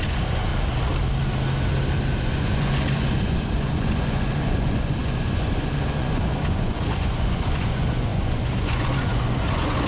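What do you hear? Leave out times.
1985 Honda VT250F Integra's V-twin engine running steadily as the motorcycle is ridden, its low note shifting up and down a little with the throttle.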